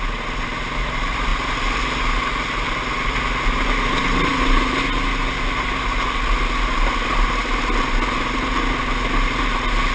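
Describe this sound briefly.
Dirt bike engine running at steady, low revs as the bike is ridden slowly over loose rock and through a shallow creek.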